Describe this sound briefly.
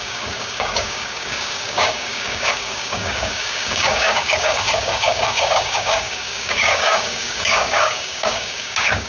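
Ground beef with onions and green peppers sizzling as it browns in a heavy cast-iron skillet, while a utensil stirs and scrapes through it and knocks on the pan now and then.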